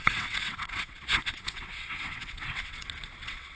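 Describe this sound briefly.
Steady hiss of wind and falling snow on the microphone while walking through snow, with frequent irregular knocks and crunches.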